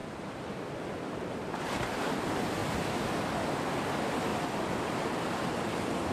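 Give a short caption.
Ocean surf.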